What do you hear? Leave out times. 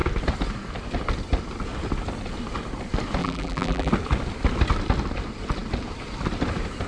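Mountain bike riding fast down a dirt singletrack.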